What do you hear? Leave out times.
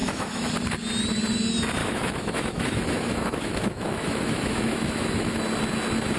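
Motor and propeller noise of a small radio-controlled aircraft, recorded by its own onboard camera: a steady hum with a thin high whine that wavers in pitch, over wind buffeting the microphone.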